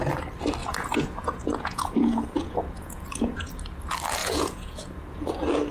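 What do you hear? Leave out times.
Close-up biting and chewing of a crumb-coated fried chicken drumstick: wet chewing packed with crisp crackles from the coating, and a few loud crunches as bites are taken.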